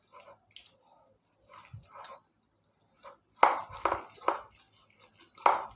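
Spoon stirring a thick mixture of jaggery water and wheat flour in a bowl: wet squelching and the spoon scraping the bowl in irregular strokes, a few of them loud a little past halfway and again near the end.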